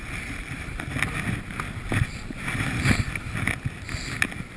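Skis swishing through deep powder snow, with wind rushing over the camera's microphone and a few short knocks.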